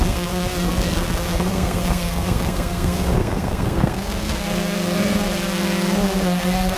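Multirotor drone's motors and propellers humming steadily, a stack of steady tones that waver briefly in pitch about halfway through as the motors adjust, over wind buffeting the microphone.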